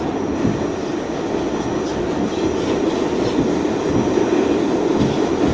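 R68A subway train running at speed through a tunnel, heard from inside the car: a steady rumble of wheels on rails with a few faint clicks.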